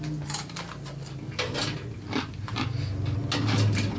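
A person chewing a crisp air-fried russet potato fry: scattered soft crunches and mouth clicks over a low steady hum.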